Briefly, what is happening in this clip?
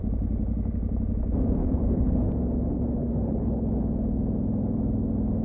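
Yamaha Ténéré 700 parallel-twin engine running while riding up a gravel track, its pitch rising and falling as the throttle opens and closes.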